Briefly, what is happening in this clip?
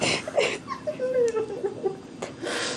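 A toddler's breathy giggles and short wavering vocal sounds, broken by quick breaths.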